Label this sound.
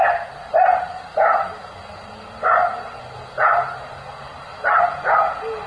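dog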